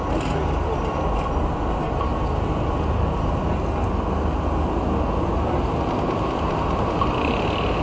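Steady low rumble of city road traffic, including buses.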